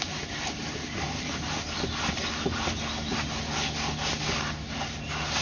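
Microfibre cloth rubbing over a leather car door panel, in repeated back-and-forth wiping strokes.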